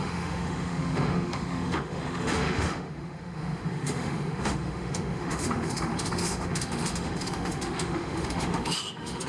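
Crawler excavator's diesel engine running steadily, with many sharp metallic clicks and clanks from the machine working over it, thickest in the second half.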